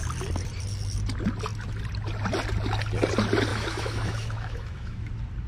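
Hooked common carp thrashing and splashing at the water's surface close to the bank. The splashes are irregular and come thickest in the middle, over a steady low hum.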